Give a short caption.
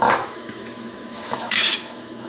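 A metal utensil stirring stiff bread dough in a glass bowl.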